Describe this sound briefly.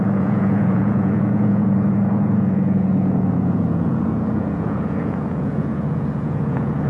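Steady drone of a Lockheed P-38 Lightning's twin Allison V-12 engines throttled back on landing approach.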